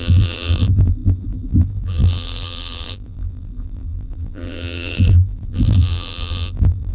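Barn owl nestlings making their hissing, snore-like calls, about five long hisses each near half a second in length. Short low knocks and scuffs fall between them.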